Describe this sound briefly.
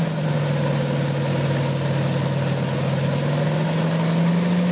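Radial aircraft engine running on a test stand.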